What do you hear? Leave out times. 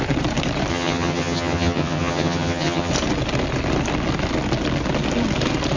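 Very heavy rain falling on the car's roof and windows, heard from inside the cabin as a steady, dense hiss.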